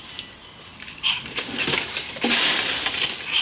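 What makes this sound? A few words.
animal call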